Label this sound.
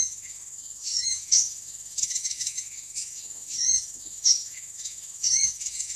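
birds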